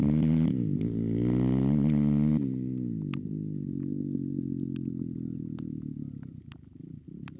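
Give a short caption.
Off-road vehicle engine revving hard in repeated bursts, its pitch sweeping up and down.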